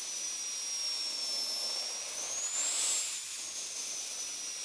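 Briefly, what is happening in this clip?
AceX 80 model jet turbine running on a test stand: high-pitched whine with a loud rushing exhaust at high throttle.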